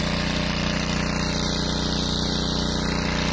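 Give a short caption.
Small petrol engine of a portable water pump running steadily while it pumps water through a hose to fill a trough.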